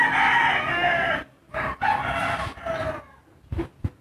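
Crowing call: one long call, then two shorter ones.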